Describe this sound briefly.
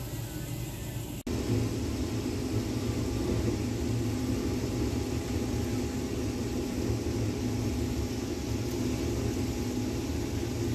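Case IH 2388 combine running under load while harvesting corn, heard from inside the cab: a steady engine and threshing drone.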